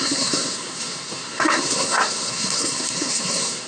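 Chicken and diced radish sizzling in hot oil in a wok, a steady hiss that eases a little. Two short sharp sounds stand out about a second and a half and two seconds in.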